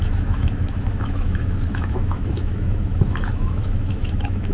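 Golden retriever chewing broccoli, with irregular small clicks and crunches of the teeth and jaws.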